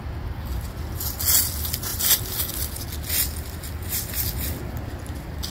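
Hens scratching and pecking through dry fallen leaves: faint scattered rustles and crackles over a low steady rumble.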